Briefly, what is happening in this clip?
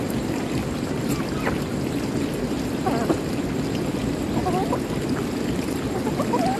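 A flock of chickens with chicks pecking at corn kernels scattered on the ground: scattered light pecks and a few short clucks and peeps over a steady background hiss.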